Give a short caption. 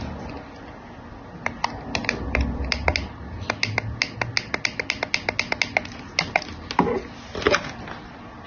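Plastic buttons on electric heating-pad hand controllers clicking as they are pressed over and over.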